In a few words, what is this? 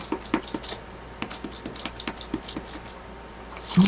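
tapping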